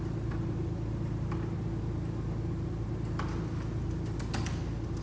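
Scattered computer keyboard clicks over a steady room hum, several coming close together a little after the middle and near the end.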